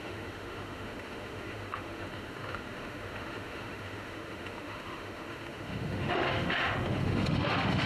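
Car driving slowly with a steady low engine and road hum. From about six seconds in, a louder rumbling, crackling stretch with many small clicks lasts about three seconds.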